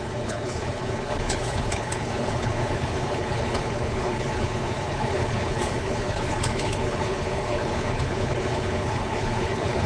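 Broth at a rapid simmer in a stainless steel pot, a steady bubbling rumble, with a few light clicks as a wire-mesh skimmer touches the pot.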